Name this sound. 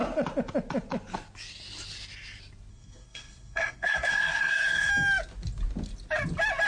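rooster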